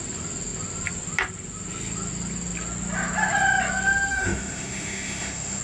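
A rooster crows once, about three seconds in, holding the call for about a second and a half. A single sharp knock about a second in is the loudest sound.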